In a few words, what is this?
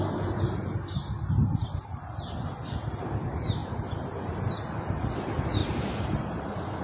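bird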